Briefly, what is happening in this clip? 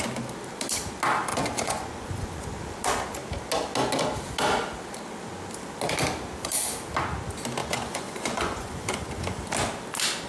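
Irregular clicks and knocks of hard plastic parts: a Ninja Creami's outer bowl and pint tub being taken off the machine, handled and twisted back into place. This happens while the machine fails to detect the bowl and will not start.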